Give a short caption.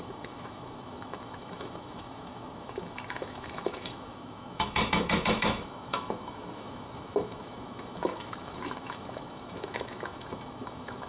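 A spoon stirring soup in a stainless steel stockpot, clinking faintly against the pot now and then.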